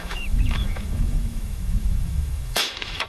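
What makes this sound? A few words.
rifle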